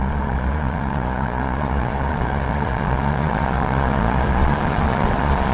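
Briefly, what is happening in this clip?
City thunderstorm ambience.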